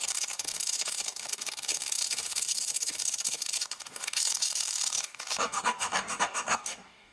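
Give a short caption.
Hand grout saw scraping back and forth in the grout joints around a travertine backsplash tile, cutting out the old grout so the tile can be removed.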